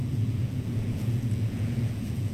Vyzuoneles, Lithuania, wind on wires
Windy day, low hum of high voltage wires
Utenos apskritis, Lietuva, 3 May 2022